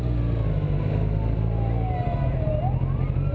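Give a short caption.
Emergency-vehicle sirens wailing, two or more slow rising-and-falling tones overlapping each other, over a steady low engine rumble.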